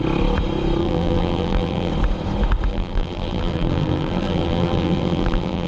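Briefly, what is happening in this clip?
ATV engine running under throttle, heard from on board while riding a dirt trail.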